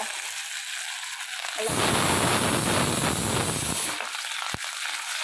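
Hot oil in a kadai sizzling from a mustard-seed tempering. About two seconds in it flares into a much louder, fuller sizzle for around two seconds as dried red chillies and seasonings go into the oil. A single sharp click follows near the end.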